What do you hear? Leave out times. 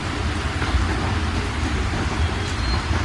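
Steady rainfall: an even hiss of rain with individual drops ticking here and there, and a steady low rumble underneath.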